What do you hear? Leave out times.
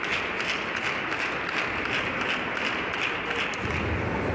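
Table tennis ball clicking sharply off bats and the table in a large hall.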